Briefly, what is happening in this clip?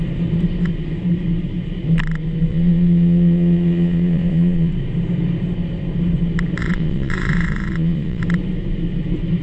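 SEAT Ibiza's engine droning steadily inside the cabin at highway speed, over tyre noise from the wet road.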